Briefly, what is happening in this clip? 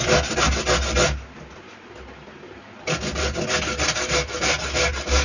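Raw papaya being grated on a stainless steel box grater, a quick run of rasping strokes.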